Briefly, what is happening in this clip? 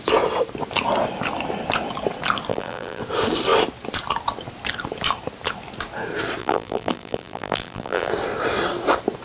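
Close-miked mouth sounds of eating braised spicy chicken.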